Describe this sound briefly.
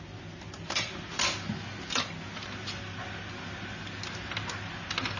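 Garrard Type A record changer cycling: a few sharp mechanical clicks and clunks as the mechanism works.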